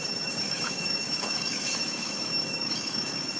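Insects droning steadily at two high pitches over a rough, noisy background, with a faint short squeak about half a second in.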